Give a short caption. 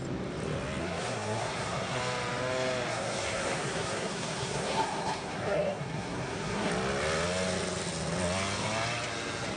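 Honda NSR250R's two-stroke V-twin engine revving up and falling back over and over.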